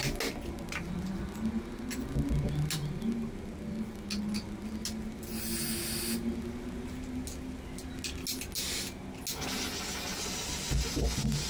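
Small handheld butane torch starting to hiss steadily about nine and a half seconds in, after scattered light clicks and a short hiss about five and a half seconds in; a few low knocks of handling near the end are the loudest sounds.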